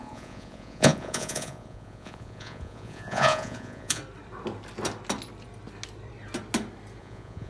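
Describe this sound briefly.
Metal clanks and clicks from a steel offset smoker being handled as the cook-chamber lid is shut.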